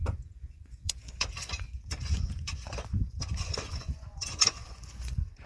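Metal shovel blade scraping and scooping through loose, stony earth in repeated irregular strokes, roughly one every second.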